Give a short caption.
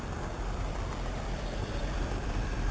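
Road traffic: vehicle engines running and passing on a rough street.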